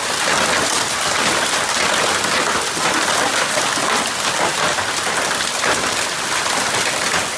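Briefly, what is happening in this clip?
Hail falling hard: a dense, steady clatter of countless small ice stones striking the ground, plastic wheelie bins and a parked pickup truck.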